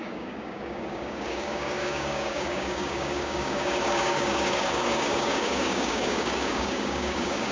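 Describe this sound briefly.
A pack of NASCAR Xfinity Series stock cars running past on the track, the V8 engines of the field blending into one continuous drone.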